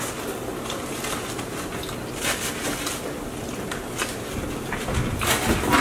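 Close-up eating sounds: faint chewing and crunching of food, with small scattered clicks and crackles, a little louder about two and a half seconds in and again near the end.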